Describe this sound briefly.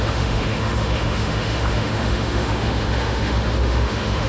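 Aquarium water running and pouring steadily.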